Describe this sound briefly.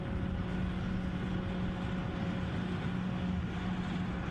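New Holland T7 200 tractor driving a JF 900 trailed forage harvester while cutting silage: a steady, heavy machine drone with a constant low hum.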